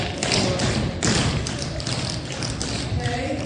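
Tap shoes striking a wooden floor: many dancers' metal taps clattering in quick, unevenly spaced strikes.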